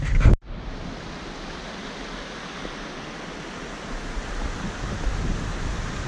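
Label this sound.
waterfall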